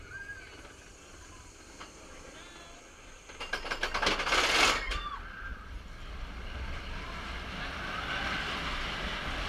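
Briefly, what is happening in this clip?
Roller coaster train running along its track, heard from on board.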